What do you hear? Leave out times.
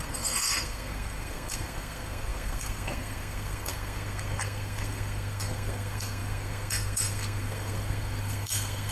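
Metal spoon clinking and scraping against a glass plate while scooping rice.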